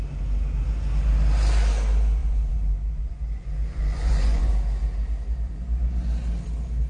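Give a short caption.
Steady low rumble of a car's engine and tyres heard from inside the cabin while driving.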